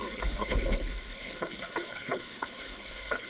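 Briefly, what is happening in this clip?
A cluster of sharp clicks and knocks with a low thump, heard underwater through a sealed camera housing mounted on a speargun, over a steady hiss.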